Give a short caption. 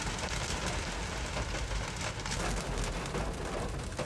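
Steady rain pattering on a car's roof and windshield, heard from inside the car as a dense stream of small drop hits.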